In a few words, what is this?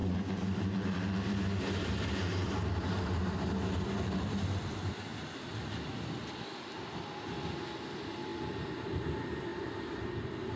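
tram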